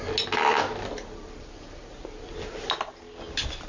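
Metal Fight Beyblade spinning tops, Nightmare Rex against Vulcan Horuseus, clashing in a stadium just after launch, their metal wheels clinking: a clattering burst about half a second in, then a few scattered clinks.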